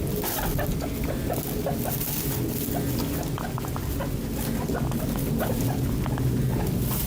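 Guinea pigs giving short, irregular squeaks and peeps, with rustling of hay. The rustling is loudest about half a second in.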